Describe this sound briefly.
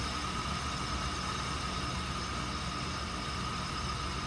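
Metal lathe cutting down an alternator's aluminium drive-end frame, the spindle and chuck running steadily while the tool takes a cut. A steady high tone runs over a low machine rumble, with a few brief hissy swells of the cut.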